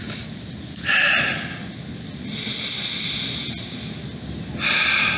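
A man breathing through his nose close to the microphone: three breaths, a short one about a second in, a longer one in the middle and another near the end.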